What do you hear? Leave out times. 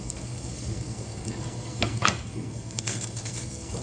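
Pork heart skewers sizzling on a hot charcoal-fired grill plate, over a steady low hum.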